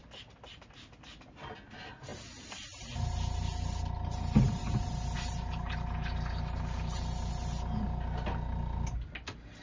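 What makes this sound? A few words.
air compressor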